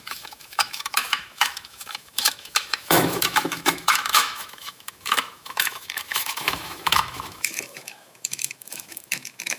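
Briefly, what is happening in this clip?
Irregular plastic clicks, taps and rubbing from handling and reassembling a Garrett Ace 250 metal detector's plastic control housing and fitting AA batteries into its battery compartment.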